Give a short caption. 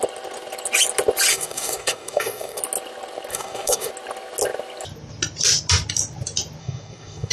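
Small screwdriver clicking and scraping on the screws and metal parts as a laptop's cooling fan and heatsink are unscrewed, with light knocks and rattles as the parts are handled. The clicks come in irregular clusters.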